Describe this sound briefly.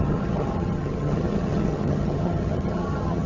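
Lotus Elise engine heard from inside the cabin, running hard at speed with heavy road and wind noise.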